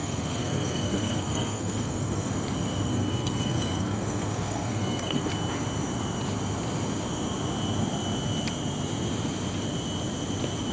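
Forest insects calling in a high-pitched whine that swells and fades about every two seconds.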